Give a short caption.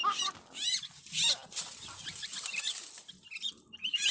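Sooty-headed bulbul (kutilang) giving runs of rapid, harsh, squawking calls, with bouts of wing flapping: a bird struggling at the lure stick.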